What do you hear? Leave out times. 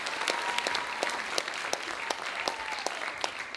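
Theatre audience applauding, a dense clatter of clapping with a few drawn-out cheers.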